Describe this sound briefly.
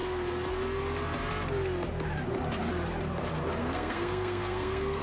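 Engine revving hard up and down again and again, with tyres squealing and skidding as a vehicle drifts or does a burnout.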